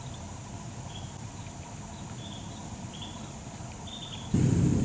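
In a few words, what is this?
insects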